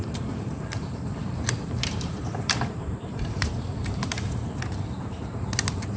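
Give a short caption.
Scattered light clicks and taps of film and fingers against the metal guide rollers and sprocket of a Hokushin 16 mm projector as film is threaded by hand, irregular like slow typing.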